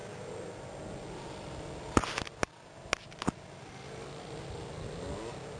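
Steady wind rushing over the camcorder's microphone, with four sharp clicks from handling of the camera between about one and a half and three seconds in.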